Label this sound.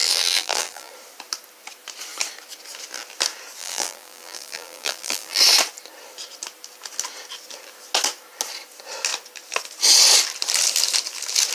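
record sleeves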